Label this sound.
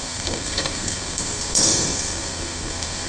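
altar vessels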